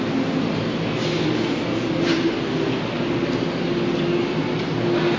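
Steady mechanical hum with a constant low drone, the running noise of a building's heating and ventilation system.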